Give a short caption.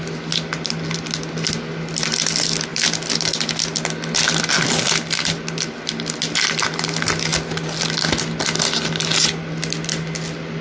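Baseball card pack wrapper crinkling and tearing as it is pulled open by hand.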